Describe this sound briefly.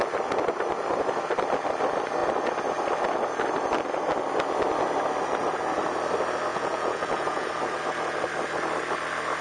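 Yamaha Kodiak 450 ATV's single-cylinder four-stroke engine running steadily while the quad rides along a gravel trail, with the noise of the ride mixed in.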